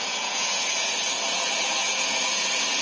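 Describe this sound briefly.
Large sawmill band saw running steadily and cutting through a thick timber slab: a loud, even whir with a high steady whine.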